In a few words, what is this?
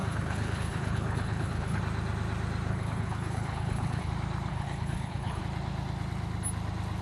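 bus engine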